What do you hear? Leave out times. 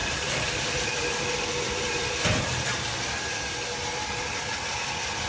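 A 1954 Chrysler's FirePower Hemi V8 idling steadily, with a steady whine over the engine note.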